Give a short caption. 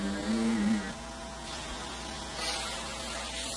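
Upright vacuum cleaner running over carpet with a buzzing hum that wavers in pitch as it is pushed back and forth.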